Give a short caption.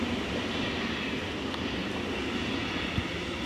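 Intermodal freight train of pocket wagons loaded with semi-trailers rolling past: a steady rumble of steel wheels on rail with a rhythmic clickety-clack as the wagons go by.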